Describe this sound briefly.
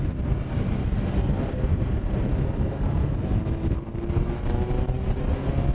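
1999 Honda Civic's engine pulling up through the gears.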